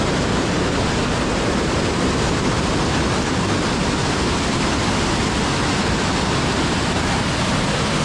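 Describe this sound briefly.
Steady rush of water pouring out through an open sluice gate of a river weir into churning white water below.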